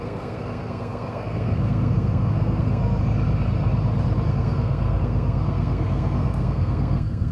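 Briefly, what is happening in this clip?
Steady low rumble of wind buffeting the microphone.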